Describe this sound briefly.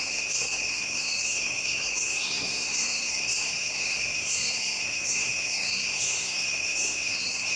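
Dusk chorus of crickets and other insects.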